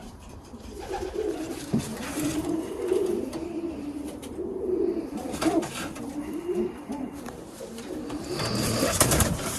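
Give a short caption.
Pigeons cooing in a small wooden loft.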